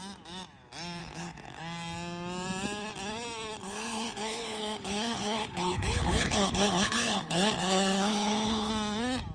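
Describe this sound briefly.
The HPI Baja 5T RC truck's OBR full-mod 30.5cc Zenoah two-stroke engine, fitted with a DDM Dominator pipe, running very loud and revving up and down over and over as the truck is driven hard on sand.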